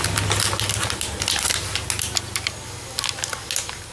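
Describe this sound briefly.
Plastic packaging of a new HP ink cartridge crinkling as it is handled and opened.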